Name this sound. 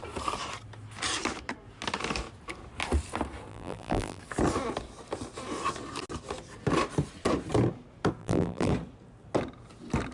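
handling knocks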